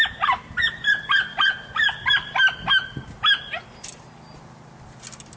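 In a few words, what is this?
animal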